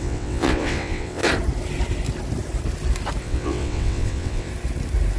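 Strong wind buffeting the microphone as a steady low rumble. Two sharp knocks come under a second in and again about a second later, with a fainter one a few seconds in.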